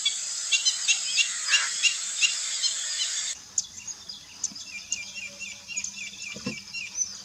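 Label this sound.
birds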